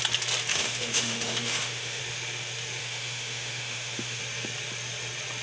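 Dry spaghetti clattering and clicking against the rim of a metal pot as it is dropped into boiling water, for about the first two seconds, then a steady hiss from the boiling pot.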